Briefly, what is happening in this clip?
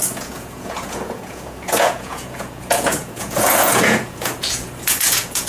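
Scattered knocks, clatter and rustling of materials being handled and set down on a wooden floor, with quiet gaps between.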